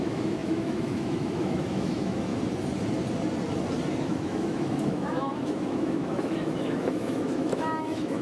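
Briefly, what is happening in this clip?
Steady drone of a Boeing 747-8 airliner cabin, the ventilation and aircraft hum inside the fuselage.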